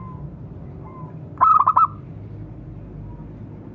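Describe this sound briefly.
Zebra dove cooing.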